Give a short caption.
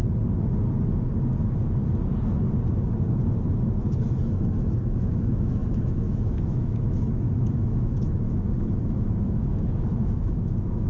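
Inside the cabin of a 2013 Volkswagen Passat 2.0 TDI, a four-cylinder turbodiesel, cruising at a steady speed. The engine drone and tyre and road rumble stay even throughout.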